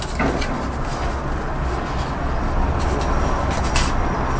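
Handling noise: small knocks and rubs as a plastic radio unit is turned over in the hand above a cardboard box, over a steady low hum.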